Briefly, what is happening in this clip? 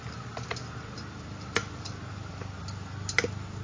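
Sauced chicken wings being tossed in a stainless steel mixing bowl.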